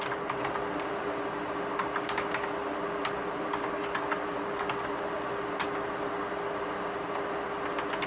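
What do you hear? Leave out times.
Computer keyboard being typed on.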